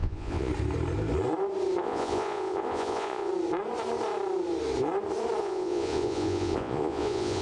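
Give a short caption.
Nissan GT-R's twin-turbo V6 revved again and again through a new titanium exhaust, the pitch rising and falling with each blip. A few sharp pops from the exhaust come between the revs.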